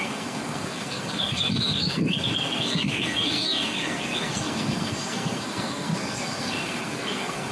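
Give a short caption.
Background birdsong: several birds chirping, a steady scatter of short high notes, over a faint outdoor hiss.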